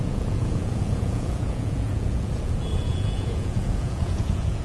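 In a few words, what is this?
motorcycle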